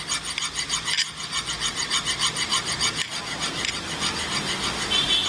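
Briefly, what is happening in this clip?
Hand file rasping in repeated strokes across a scooter's centrifugal clutch shoe lining, lowering the high spots so the lining grips the clutch bell evenly.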